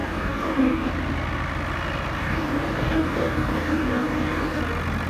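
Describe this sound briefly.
Tractor diesel engine idling steadily with an even low hum.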